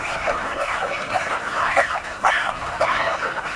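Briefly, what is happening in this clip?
A flock of domestic geese honking and calling, many short calls overlapping into a continuous clamour.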